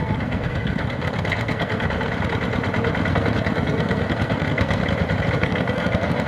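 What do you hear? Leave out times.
Small single-cylinder diesel engines of two-wheel power tillers (Kubota RT155 type) running steadily under load as the machines plough flooded paddy mud on steel cage wheels, with a fast, even chugging.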